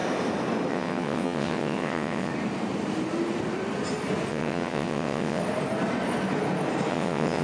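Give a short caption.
Loud, steady rumble and rattle of a New York City subway train.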